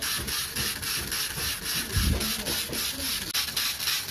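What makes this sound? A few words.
toy concrete mixer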